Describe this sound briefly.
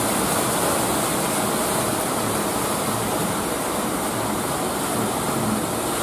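Steady noise of sea surf breaking and washing on the shore.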